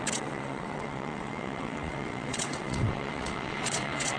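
Airbus A320-family twin-jet on short final with landing gear down, its engines giving a steady rushing noise with a thin high whine, punctuated by several short sharp clicks.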